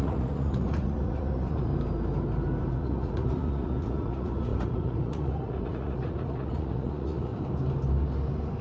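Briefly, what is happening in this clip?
Interior of a London bus in motion: a steady low rumble of the bus running.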